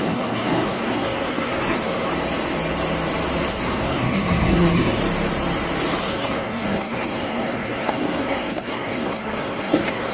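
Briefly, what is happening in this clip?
Water sloshing in a large aluminium pot as raw meat pieces are washed by hand, under a steady rushing noise.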